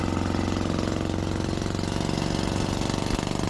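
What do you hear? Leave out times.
Engine of a motorized outrigger boat (bangka) running steadily under way.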